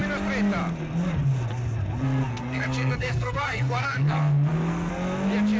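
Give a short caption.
Rally car engine heard from inside the cockpit, revving up and falling back again and again through gear changes and lifts.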